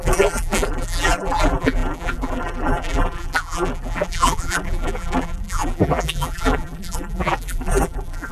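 Close-miked biting and chewing of a frozen ice pop, with many sharp, irregular crunches of the ice.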